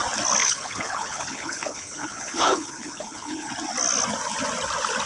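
Water trickling and flowing in a small irrigation ditch, a steady wash of water noise, with two short high chirps and one brief sharp rustle about halfway through.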